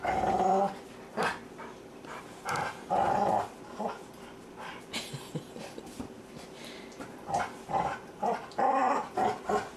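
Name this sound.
dog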